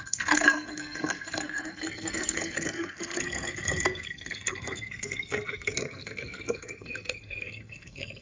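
Tap water poured in a thin stream into the bottle of a Bell & Howell electrolyzed water generator, splashing faintly, its pitch rising steadily as the bottle fills toward the 300 ml line.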